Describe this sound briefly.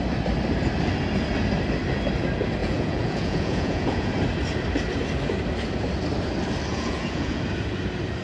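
A mixed freight train of covered hoppers, gondolas and boxcars rolling past close by: a steady, loud rumble of steel wheels on rail.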